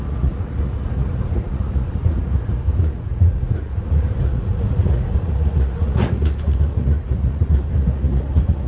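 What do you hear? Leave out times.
An LHB sleeper train pulling out of a station, heard from an open coach door: the wheels roll over the track with a steady low rumble.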